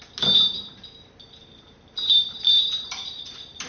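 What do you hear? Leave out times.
Two brass bells on a hanging leather strap jingling in repeated bursts as a cat bats at them with its paws.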